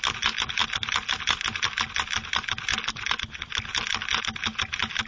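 Rapid, even clicking, about nine clicks a second, heard underwater: the rattle of a muskie lure knocking as it swims on the retrieve.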